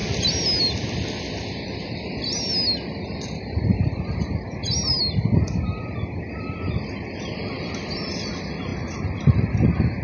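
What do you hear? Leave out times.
Herring gulls calling.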